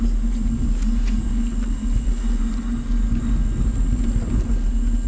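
Wind rumbling on the microphone over a steady low hum from the electric motor spinning the rotor sail's cylinder.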